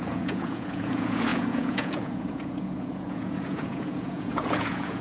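Boat engine running steadily, a constant low hum, out on open sea.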